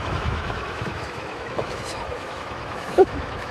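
A man's short sobbing cry about two and a half seconds in, over a steady background hiss and low rumble.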